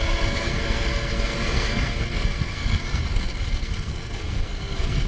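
Motorized bicycle's small gasoline engine running steadily, its pitch falling over the last two seconds as it slows, over a low rumbling noise.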